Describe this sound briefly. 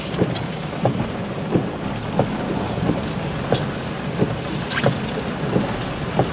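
Cyclone wind and rain heard from inside a moving car: a steady rush of wind and road noise.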